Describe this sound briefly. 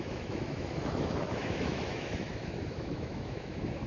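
Ocean surf breaking and washing up the beach, with wind noise on the microphone.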